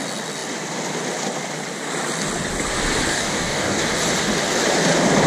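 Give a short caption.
Sea waves washing and splashing against shoreline boulders.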